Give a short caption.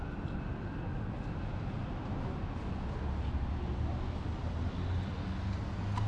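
City street traffic: a steady low rumble of vehicles.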